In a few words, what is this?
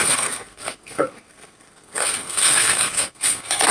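wrapping paper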